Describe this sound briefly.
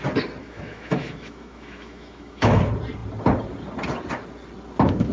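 A series of knocks and bumps with no talking.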